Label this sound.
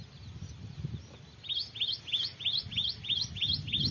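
bird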